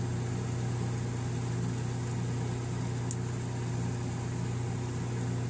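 Imbera VRS16 commercial cooler's refrigeration unit running with a steady low hum.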